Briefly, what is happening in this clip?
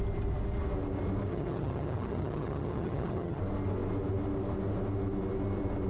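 Quest Kodiak's PT6A turboprop engine and propeller running steadily at low power while the aircraft taxis: an even drone with a thin, high turbine whine above it.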